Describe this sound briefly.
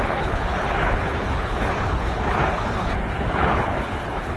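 Phreatic steam-blast eruption where lava meets ground water: a steady low rumble and hissing roar, with irregular swells of hiss, heavily buffeted by wind on the microphone.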